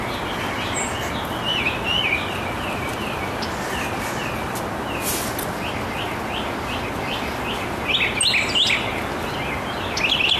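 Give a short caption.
Small songbirds chirping.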